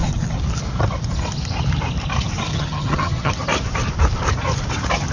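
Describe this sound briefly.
A dog panting as it trots close by, with irregular crunching footsteps on a leafy dirt forest trail over a steady low rumble.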